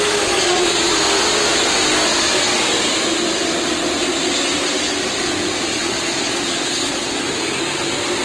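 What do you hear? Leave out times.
A pack of Sportsman stock cars racing around a short oval track. Their engines run at high revs as one continuous loud drone, with the pitch rising and falling as cars accelerate off the turns and lift into them.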